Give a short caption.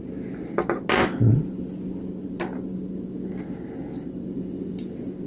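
Small metal clicks and taps of brass lock parts and steel tweezers being handled and set down over a pin tray.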